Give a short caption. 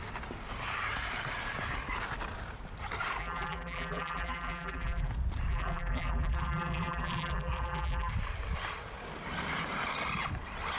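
Electric 1:10 RC rally car driving over wet, rough asphalt: a shifting whir and tyre hiss, with irregular clicks and knocks as the chassis rattles over cracks and bumps.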